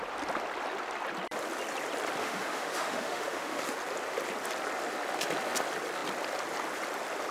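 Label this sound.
stream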